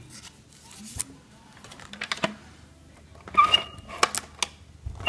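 Light handling noises of paper crafting: scattered small taps, clicks and rustles as cardstock pieces are moved about on a cutting mat, with a louder clatter about three and a half seconds in and another near the end.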